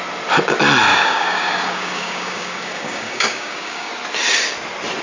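Footsteps and handling noise inside a box truck's cargo area: a few scattered knocks, with a rushing noise about half a second in that fades away over a second or so and a short hiss near the end.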